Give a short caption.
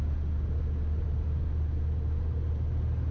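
Steady low drone of a Manitex 50128 boom truck's diesel engine and road noise at highway cruising speed, heard from inside the cab. A faint higher whine comes and goes over it.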